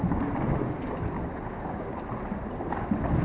waves lapping at Portland Bill, Dorset, UK - waves lapping at Portland Bill
South West England, England, United Kingdom, 18 May